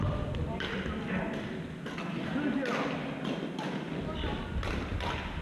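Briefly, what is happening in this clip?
Badminton play in a large gymnasium: sharp, irregular racket strikes on shuttlecocks from this and neighbouring courts, with footfalls thudding on the wooden floor and indistinct players' voices in the hall.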